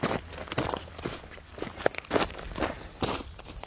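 Footsteps on dry, stony dirt, an irregular series of short crunching steps, a few each second.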